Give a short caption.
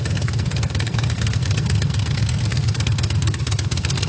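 Harley-Davidson Dyna Fat Bob V-twin motorcycle engine idling steadily, with a low, fast-pulsing exhaust note.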